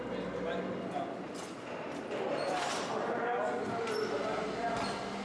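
Indistinct voices of people talking at a distance, loudest about three seconds in, over a steady low hum.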